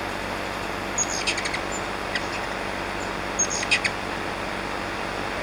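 Hummingbird giving faint, high-pitched chips in two quick clusters, about a second in and again about three and a half seconds in, with a single chip between.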